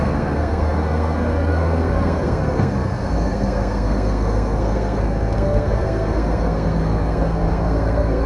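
Truck engine and road noise heard from inside the cab: a steady drone whose engine note shifts about two to three seconds in. A few light clicks come near the end.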